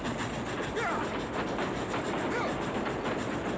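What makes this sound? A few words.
train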